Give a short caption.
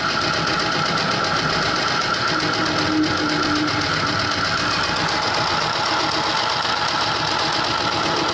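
Mini electric sewing machine running continuously, its small motor and needle stitching fabric at a steady speed.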